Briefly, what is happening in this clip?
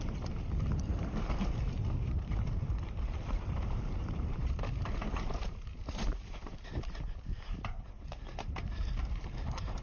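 Canyon Sender downhill mountain bike at race speed on a dry dirt trail: a steady rumble of knobby tyres, with frequent sharp knocks and rattles from the bike as it hits roots and bumps. Heavy wind rushes over the camera microphone.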